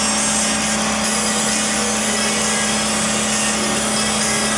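A motor boat's engine droning steadily at constant speed while under way, over a steady hiss.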